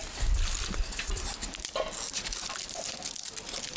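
Dry twigs and lumps of charcoal being handled and laid in a perforated metal charcoal brazier: scattered sharp clicks and knocks with crackly rustling of the sticks.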